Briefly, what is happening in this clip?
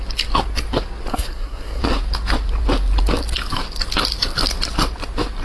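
Eating sounds: biting and chewing raw marinated prawns, with many short wet clicks and crunches.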